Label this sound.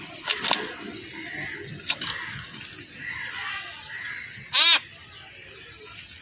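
myna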